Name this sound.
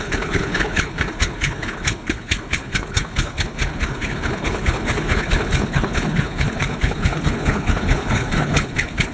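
tractor engine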